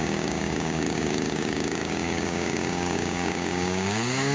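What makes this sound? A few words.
string trimmer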